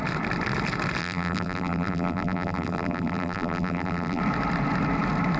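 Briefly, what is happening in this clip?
Continuous riding noise picked up by a camera on a moving bicycle: a steady low drone with scattered light clicks and rattles.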